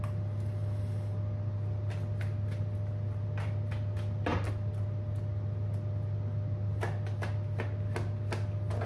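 Tarot cards being shuffled by hand: a scattered run of soft card clicks and riffles, with one louder snap about four and a half seconds in.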